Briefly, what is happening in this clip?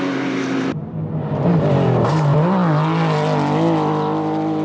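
Race-car engines heard in three separate clips. First a Porsche 911 GT3 Cup car drives past at speed.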